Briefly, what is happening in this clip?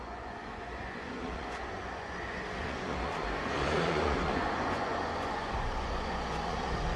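Mercedes-Benz ML SUV driving slowly into a workshop.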